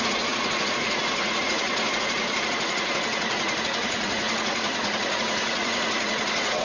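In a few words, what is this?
leaf blower engine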